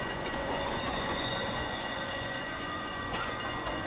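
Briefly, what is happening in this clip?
Articulated low-floor city tram running over street track, its wheels squealing in several steady high tones.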